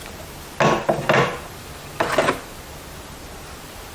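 Metal cup adapters of a ball joint press tool knocking against each other and the control arm as they are handled and fitted: two sharp clunks about a second in, then a few softer knocks a little after two seconds.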